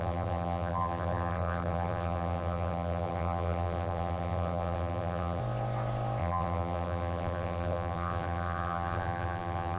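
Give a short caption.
A steady droning hum of several held tones over a low mains-like hum, with a few faint knocks.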